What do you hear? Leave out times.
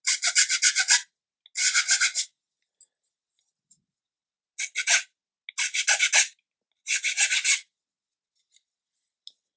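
A hand file rasping against the edge of a small laser-cut MDF part, in six short bursts of strokes, smoothing off the nibs left at the laser-cut attachment points.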